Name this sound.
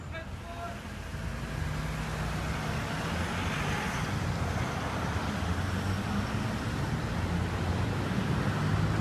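car traffic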